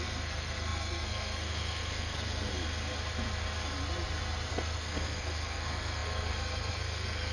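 Steady background noise: a constant low hum under an even hiss, unchanging throughout.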